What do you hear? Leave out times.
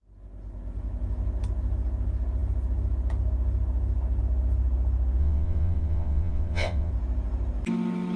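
A steady low mechanical hum with a strong deep drone.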